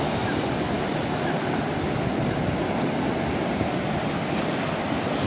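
Ocean surf breaking and washing up on a sandy beach: a steady rush of waves, with wind rumbling on the microphone.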